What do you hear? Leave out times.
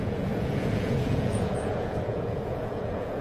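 CityElefant (ČD class 471) electric multiple unit running along the line, heard from inside the driver's cab: a steady rumble of wheels on rails.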